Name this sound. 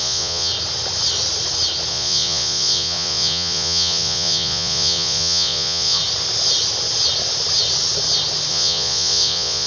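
insects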